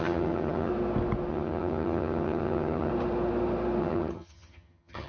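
Steady hum of a workshop dust extractor running, with a constant tone, that cuts off suddenly about four seconds in; then a quiet room with one short knock.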